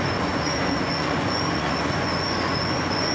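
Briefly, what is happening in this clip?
Wirtgen W250 cold milling machine at work, its cutter drum grinding the old asphalt off the road: a loud, dense, steady grinding noise with a high, steady whine over the machine's engine.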